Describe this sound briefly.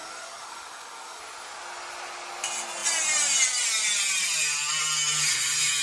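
Angle grinder cutting into the steel spring perch of a strut clamped in a vise, trimming it so an air bag will fit. Its motor pitch sags under load and climbs again as the disc is eased off, over several passes with short lulls between.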